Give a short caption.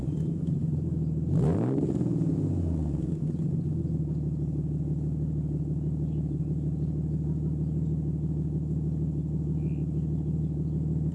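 Ford BA Falcon XR6 Turbo's turbocharged straight-six through an Xforce aftermarket exhaust, heard at the twin tailpipes.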